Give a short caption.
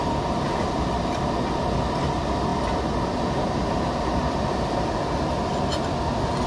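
Steady machine noise: an even rushing drone with a constant hum, with no change in level.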